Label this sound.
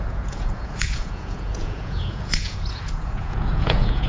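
click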